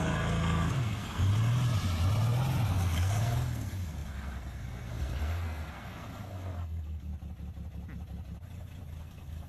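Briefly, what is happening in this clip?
The stripped 1973 Plymouth Scamp's engine revving hard in several rising and falling surges as the car is driven.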